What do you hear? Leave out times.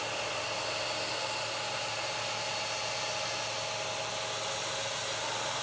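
Steady hiss of a mist coolant sprayer over a milling machine's spindle running as a three-flute carbide end mill cuts a part, with a few steady machine tones under the hiss.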